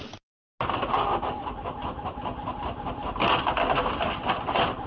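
Desktop printer running as it feeds out a sheet of paper, starting about a second in, with several short clicks over the steady mechanical noise.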